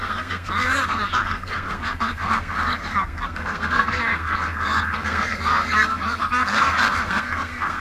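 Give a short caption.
A flock of domestic ducks quacking continuously, many calls overlapping.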